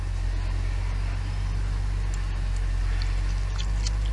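Tractor engine running steadily, a low drone that holds the same pitch throughout.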